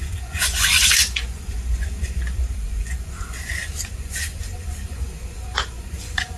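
Gutted paracord being drawn through a cobra knot and pulled tight by hand. It gives a rasping swish about half a second in, a few fainter rubs after that, and a small click near the end.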